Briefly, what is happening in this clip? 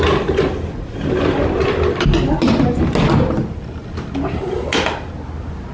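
White plastic baby safety gate at the top of the stairs being unlatched, swung and latched again: a series of sharp plastic clicks and knocks from the latch and gate.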